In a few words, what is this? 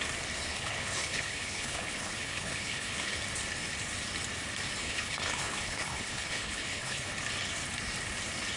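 rain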